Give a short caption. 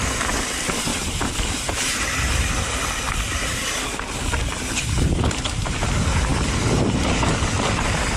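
Mountain bike descending a dirt forest trail at speed: wind rushing over the microphone, the tyres rolling over dirt and rocks, and many short knocks as the bike jolts over bumps.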